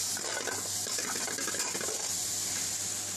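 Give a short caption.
Aubergine and onion strips sizzling as they fry in a metal pan, with a metal spoon scraping and clinking against the pan as they are stirred.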